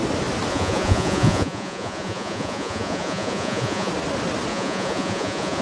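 Steady rushing of a mountain river. For the first second and a half, wind buffets the microphone with a knock, then that stops abruptly, leaving only the even rush of water.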